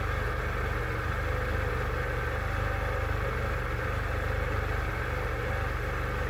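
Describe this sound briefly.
Freshly rebuilt Sea-Doo GTX 951 DI two-stroke twin idling steadily while its direct-injection fuel pressure is tested.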